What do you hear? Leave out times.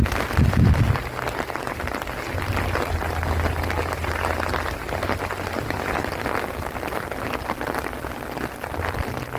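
Steady light rain, many small drop ticks over an even hiss.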